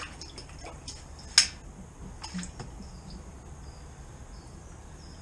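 Drain rods being worked in a sewage-flooded manhole chamber, giving a few sharp clicks and knocks, the loudest about one and a half seconds in. Under them runs a faint steady low hum.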